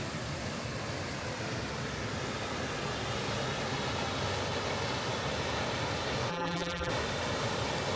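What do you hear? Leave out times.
Giessbach waterfall rushing.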